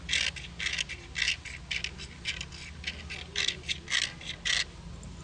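Ferro rod being struck with a metal scraper, short harsh scrapes about twice a second, throwing sparks onto tinder to light a fire. The striking stops about four and a half seconds in, leaving a steady low hum.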